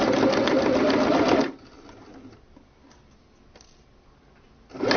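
Domestic electric sewing machine stitching a seam in two short runs of under two seconds each, with a pause of about three seconds between; the second run starts near the end.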